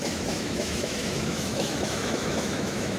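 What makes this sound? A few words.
freight train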